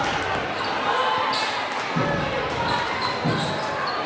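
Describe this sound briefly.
A basketball bouncing on a hardwood gym floor as a player dribbles, with sneakers squeaking on the court. Voices echo in the large gym.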